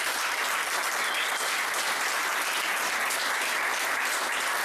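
An audience of several dozen people applauding, steady and loud.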